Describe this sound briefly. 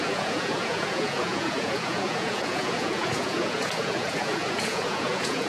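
Steady, even hiss of outdoor background noise.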